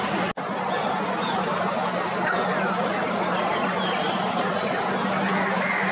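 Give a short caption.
Steady outdoor background noise.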